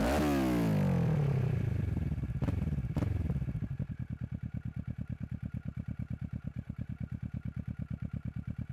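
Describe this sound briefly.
2012 Kawasaki ER-6n's 649 cc parallel-twin engine running loud through a full Akrapovic exhaust with no dB-killer, the recording slightly overdriven.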